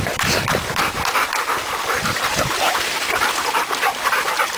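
A dog panting, with a run of sharp clicks in the first second and a half.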